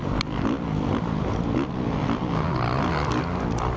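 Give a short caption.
Suzuki RM-Z450 four-stroke motocross engine heard up close from the bike at race pace, revving up hard and falling off again over and over through corners and jumps.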